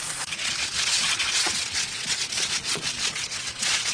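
Clear plastic disposable gloves crinkling and shredded raw cassava rustling as gloved hands toss and press the strands in a pan, a run of irregular soft crackles.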